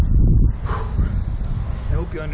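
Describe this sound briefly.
Heavy wind rumble on the microphone.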